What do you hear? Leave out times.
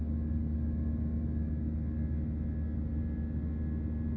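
Jet airliner cabin noise heard at a window seat in flight: the turbofan engines and airflow give a steady loud drone with a low rumble and steady humming tones.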